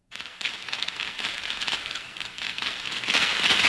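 Dense crackling: many rapid small pops over a hiss, starting just after the first moment and growing louder toward the end.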